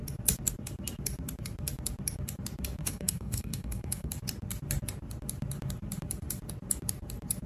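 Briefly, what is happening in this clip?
Side cutters (sprue nippers) snipping small plastic model-kit parts.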